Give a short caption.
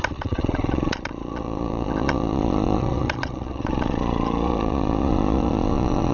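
Dirt bike engine running at low revs.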